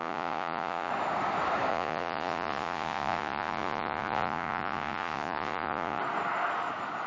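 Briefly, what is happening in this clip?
Road traffic on a dual-carriageway motorway: heavy trucks and cars going by with steady tyre and engine noise that swells and eases as vehicles pass.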